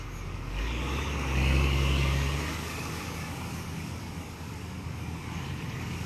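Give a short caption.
Diesel engine of a heavy crane-equipped flatbed truck running as the truck drives past.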